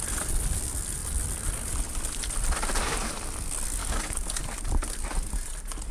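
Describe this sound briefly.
Electric mountain bike ridden down a rough dirt trail: a dense run of clicks and clatter from tyres, chain and frame over rocks and roots. Under it runs a steady low rumble of wind on the microphone and a thin high hiss.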